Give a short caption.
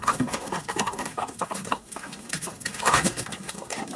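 A mixed backyard flock of chickens, silkies among them, clucking and calling as they leave the coop. Many short knocks and rustles run through it, with a few louder ones.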